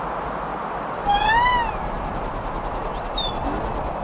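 A single meow-like call, rising then falling in pitch, over a steady hiss; near the end a brief high whistle glides downward.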